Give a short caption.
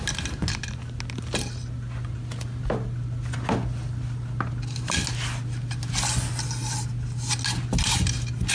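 Scattered light clicks, taps and scrapes of a thin plastic stick knocking and sliding on a tile floor and against a door while a cat bats at it from under the door, over a steady low hum.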